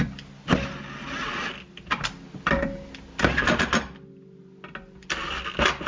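Cordless impact driver (Milwaukee Fuel) running bolts into a snowmobile secondary clutch in short bursts: the motor whines and the hammer rattles in rapid strikes, about four times.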